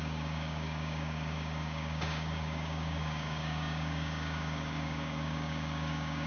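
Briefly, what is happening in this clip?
Kubota BX25's three-cylinder diesel engine running steadily while the front loader works a gravel pile.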